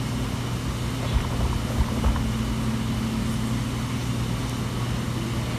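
Steady low hum with a constant pitch, with a few soft low thumps about one and a half seconds in.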